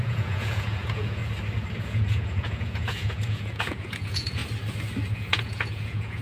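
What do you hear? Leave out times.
A young cat playing with a balloon's string.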